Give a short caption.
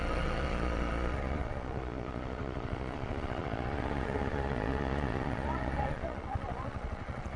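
Honda CRF300L's single-cylinder engine running as the dual-sport motorcycle rides slowly along a muddy road, with a rapid even pulse.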